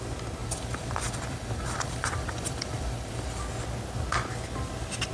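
Light clicks and taps of fingers handling a small frosted plastic accessory case and working at its snap lid, with one sharper plastic click about three and a half seconds in.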